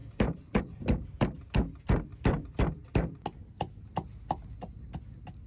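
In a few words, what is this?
mortar and pestle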